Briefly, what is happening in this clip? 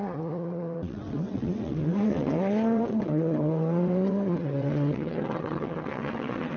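Rally cars being driven hard on gravel stages in several clips cut one after another: engines revving up and down in pitch.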